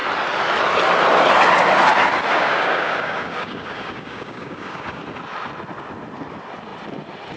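A vehicle passing close by: a rushing noise that swells to its loudest about one to two seconds in, then fades to a lower steady rumble.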